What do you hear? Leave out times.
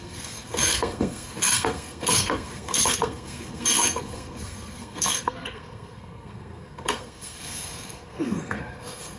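Metallic clicks and clatter of a socket ratchet and hand tools loosening the bolts of a Ford F-150's factory tow hook, in bursts with short pauses between.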